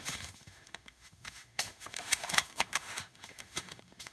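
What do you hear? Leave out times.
Handling noise from a blaster-mounted camera rubbing and bumping against dirt, leaves and wire: irregular rustling and scraping with sharp knocks scattered throughout.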